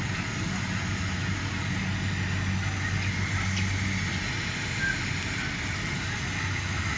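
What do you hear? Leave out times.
Rice combine harvester's engine running steadily as it cuts, a low, even drone with a faint, constant mechanical clatter.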